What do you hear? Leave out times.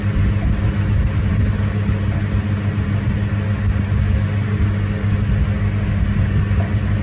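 Steady low electrical hum over an even hiss, with a few faint light taps of a stone pestle in a granite mortar.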